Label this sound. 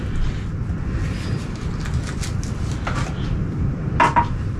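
packaging handling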